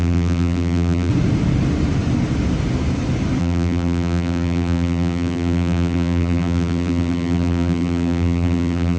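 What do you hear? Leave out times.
Boeing 777-300ER's GE90-115B turbofan engines running at low power before the takeoff run, heard from inside the cabin as a steady low rumble.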